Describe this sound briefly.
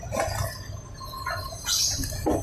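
Light metallic clicks and clinks of an open-end spanner and hands working on a Yamaha Mio Z crankshaft and crankcase.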